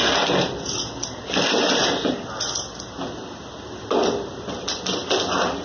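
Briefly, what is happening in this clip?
Small pebbles clattering and rattling as they are poured and shifted by hand in a flower pot, in irregular bursts with quiet gaps.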